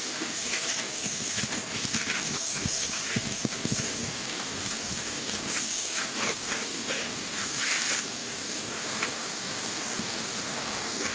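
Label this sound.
hiss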